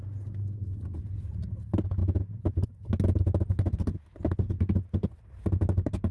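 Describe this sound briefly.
A rubber mallet taps sound-deadening mat onto the inner metal panel of a VW Passat B6 door.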